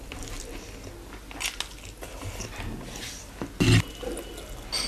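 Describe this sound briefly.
Close-miked eating sounds: wet chewing and mouth smacks while rice and curry are eaten by hand, with scattered soft clicks.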